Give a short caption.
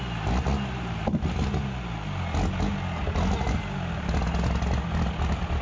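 P-pumped Cummins diesel engine idling.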